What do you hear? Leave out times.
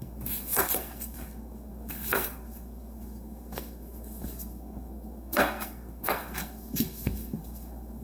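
Kitchen knife cutting whole cucumbers into chunks on a plastic cutting board.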